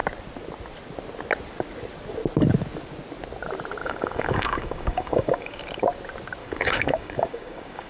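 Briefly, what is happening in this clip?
Underwater bubbling and gurgling, heard through an underwater camera housing.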